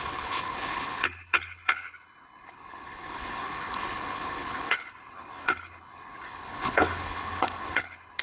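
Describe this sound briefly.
Small stainless hatchet head of a Sheffield 12-in-1 hatchet multi-tool chopping into wood on a stump. The sharp blows come in irregular groups.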